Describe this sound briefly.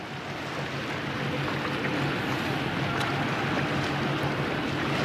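A pusher tug's engine drones steadily, with a low even hum, under a wash of water and wind noise.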